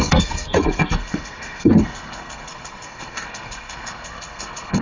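Irregular footsteps thumping on a wooden deck: several in the first two seconds, the loudest just before the two-second mark, then a pause and one more near the end.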